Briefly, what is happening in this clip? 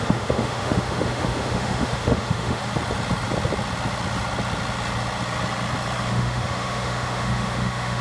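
Diesel engine of a farm tractor of about 100 hp running steadily at low working speed while it tows a laser-controlled grader levelling a sand base.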